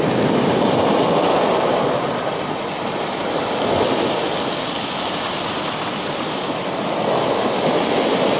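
Sea waves washing onto the beach, a steady rush that swells about a second in and again near the end.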